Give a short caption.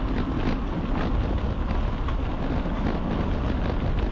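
Wind buffeting the microphone of a moving bicycle, mixed with tyres rolling on the trail and many small clicks and rattles.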